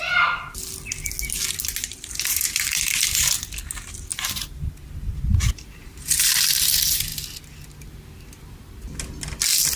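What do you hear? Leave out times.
Bicycle tyre rolling over and crushing dry leaves and other brittle things.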